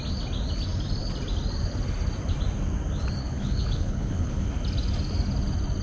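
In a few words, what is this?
bird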